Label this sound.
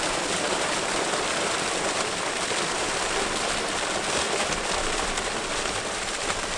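water gushing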